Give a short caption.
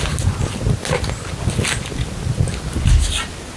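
Small campfire of pine branches burning, with a low rumble under scattered sharp crackles and pops.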